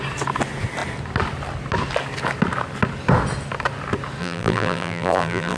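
A basketball bouncing on an asphalt driveway, dribbled by hand: sharp single bounces at uneven intervals, some fainter than others.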